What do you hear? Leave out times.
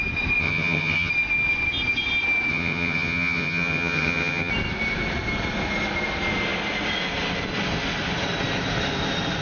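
Jet engines of a four-engine Boeing 747 freighter climbing out after takeoff.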